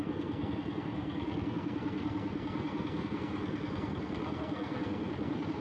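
Small river ferry boat's engine running steadily under way, an even pulsing drone.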